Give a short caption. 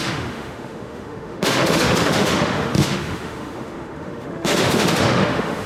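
Fireworks heard close to the firing site.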